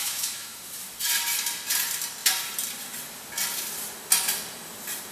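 Metallic clanking and clattering: about six sharp hits spread over roughly four and a half seconds, each ringing briefly.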